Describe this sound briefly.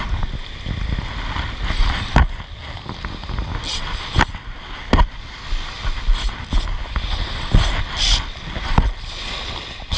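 Small waves washing up the shore and wind buffeting the microphone, with a spinning reel being wound in as the lure is retrieved.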